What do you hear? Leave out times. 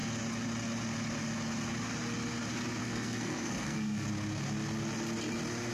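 Claas Jaguar self-propelled forage harvester running under load, picking up and chopping grass and blowing it into a silage trailer, mixed with the engine of the tractor pulling the trailer alongside. A steady machinery drone that grows louder as the machines come closer.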